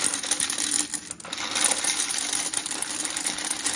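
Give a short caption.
Small Dubble Bubble gumballs pouring from a cardboard carton into a glass gumball-machine globe: a dense, continuous clatter of hard candy balls hitting the glass and each other.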